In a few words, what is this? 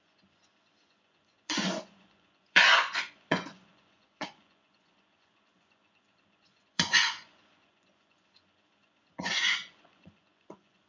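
stirring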